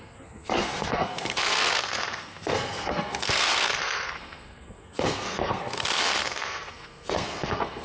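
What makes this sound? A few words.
fireworks cake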